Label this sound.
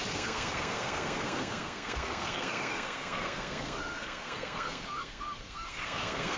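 ocean waves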